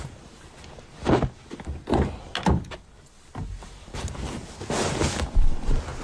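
Sharp clicks and thumps of a car door and a handheld phone being moved about as someone gets into a car. The loudest thump comes about a second in, and a short rush of noise follows about four and a half seconds in.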